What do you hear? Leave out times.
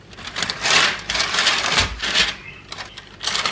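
Hands pressing and stretching sticky focaccia dough across a parchment-lined baking tray.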